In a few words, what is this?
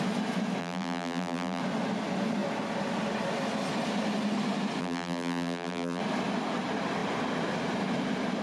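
freight train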